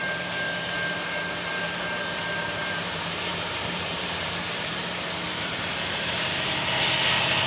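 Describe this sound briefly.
Diesel-electric freight locomotives, an EMD SD70ACC leading Union Pacific GE AC44CW units, working under load as they approach and pass with exhaust smoking.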